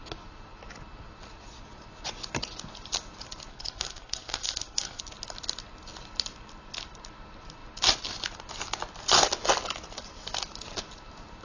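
Foil trading-card pack wrapper crinkling and tearing as it is ripped open by hand, in scattered crackles with the loudest rips past the middle.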